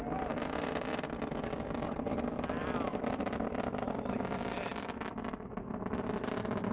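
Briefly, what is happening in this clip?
Distant Atlas V rocket's RD-180 first-stage engine heard from miles away during ascent: a loud, steady rumble weighted toward the low end.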